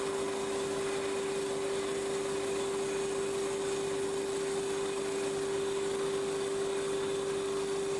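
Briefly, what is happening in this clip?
Wood copy lathe running, its cutter shaving a spinning wood blank into a turned spindle: a steady pitched hum under an even hiss of cutting.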